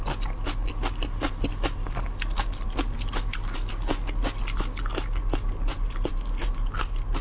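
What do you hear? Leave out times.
Close-miked crisp chewing and biting of raw vegetables.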